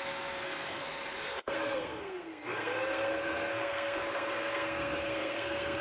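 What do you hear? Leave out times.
Bissell CrossWave Pet Pro wet-dry vacuum and mop running on a hardwood floor: a steady motor tone over the hiss of its suction.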